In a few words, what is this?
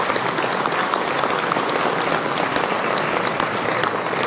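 audience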